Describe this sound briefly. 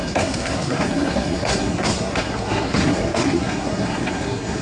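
Nilgiri Mountain Railway train passing at walking pace: wheels clicking over the rail joints, with a thin high squeal gliding slowly down in pitch throughout.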